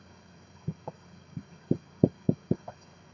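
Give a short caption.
Marker writing on a whiteboard: about a dozen short, soft taps and strokes at irregular intervals as letters are written.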